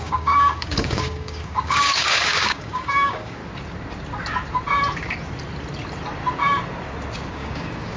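Chickens clucking in short calls repeated every second or two, with a brief loud splash of water about one and a half seconds in.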